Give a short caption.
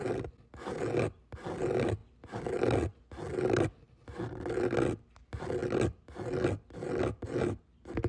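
Mouth-made imitation of scratching.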